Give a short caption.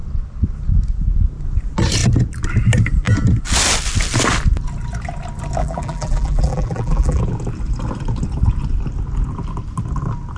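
Water splashing and trickling around a sea kayak.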